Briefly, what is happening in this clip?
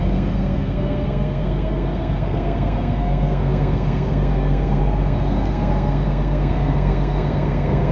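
Alstom Metropolis C830 metro train accelerating, heard from inside the car: its traction motor whine glides slowly upward in pitch over a steady low rumble.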